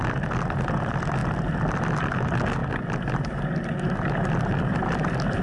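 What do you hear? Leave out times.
Steady rushing, rumbling ride noise from a camera carried on a mountain bike riding a wet, muddy track. Wind on the microphone mixes with the tyres rolling through mud and puddles and a constant fine rattle from the bike over the rough ground.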